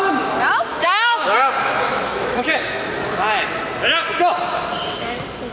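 Rubber-soled shoes squeaking on a gym floor: several short, rising-and-falling squeals in a large echoing hall, a cluster of them about a second in and more in the second half.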